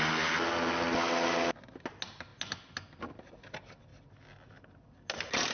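Cordless electric ratchet running steadily as it backs out dashboard bolts, stopping suddenly a little under two seconds in. Light clicks and knocks of the tool and parts being handled follow. The ratchet starts up again with a couple of short blips and runs on near the end.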